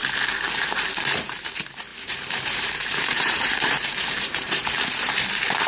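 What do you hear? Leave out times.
Thin red wrapping paper and brown paper around a pack of firecrackers being torn open and crumpled by hand, a continuous crinkling and tearing.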